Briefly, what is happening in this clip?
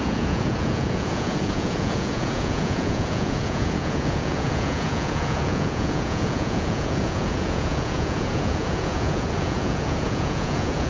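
Steady wind and road noise on the microphone of a motorcycle riding at speed, with the engine running underneath, level and unchanging.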